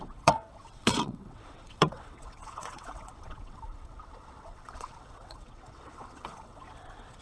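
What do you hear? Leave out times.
A canoe drifting on a river, water moving along the hull, with a few sharp knocks of gear against the boat.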